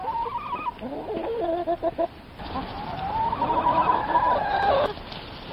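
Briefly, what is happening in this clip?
A flock of hens clucking and making drawn-out, wavering calls, often several at once.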